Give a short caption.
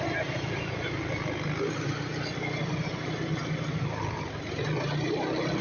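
Motor scooter engine running steadily at low speed, with a crowd of people talking around it.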